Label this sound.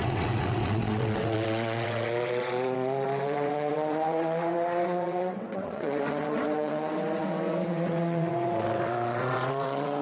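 race car engine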